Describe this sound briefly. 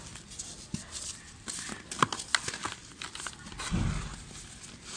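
Dry red dirt blocks being crushed and crumbled by hand: a close-up run of gritty crunching and crackling with a fine hiss of powder falling back into loose dirt.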